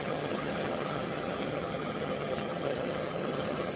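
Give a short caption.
Steady, even rushing noise at a constant level.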